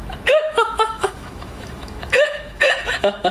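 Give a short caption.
A young man laughing uncontrollably in rapid short bursts.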